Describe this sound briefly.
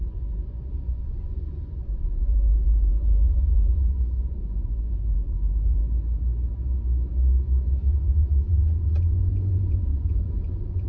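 Low, steady rumble of a car driving slowly in congested traffic, heard from inside the cabin: engine and road noise that swells and eases as the car moves off and slows.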